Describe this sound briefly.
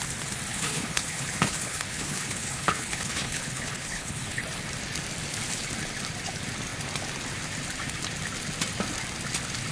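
Bacon sizzling and crackling in a small frying pan heated on a wood-burning Firebox stove.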